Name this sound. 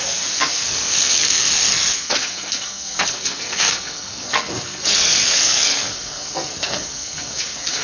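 steam locomotive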